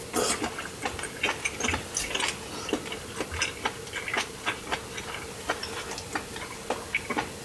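Soft, irregular clicks and taps of chopsticks against a small bowl, about two a second, with quiet sounds of eating.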